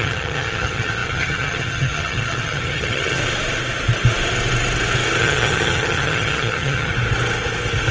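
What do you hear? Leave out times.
Go-kart running on an indoor track, heard from on board the kart, its motor pitch rising and falling with throttle through the corners. A few short sharp knocks stand out over the running sound.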